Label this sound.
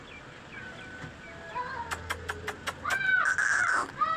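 bird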